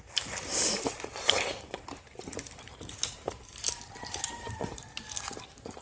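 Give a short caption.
Shells of boiled balut duck eggs being cracked and picked off by fingers: an irregular run of sharp little clicks and crunches.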